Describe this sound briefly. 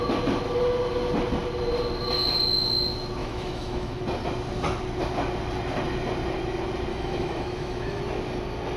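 Meitetsu Chikkō Line electric train running, heard from aboard.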